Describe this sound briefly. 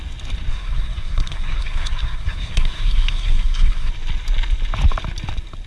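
Scott Genius full-suspension mountain bike rolling along dirt singletrack: tyres crackling and rumbling over the dirt, with scattered clicks and rattles from the bike and low wind rumble on the camera's microphone.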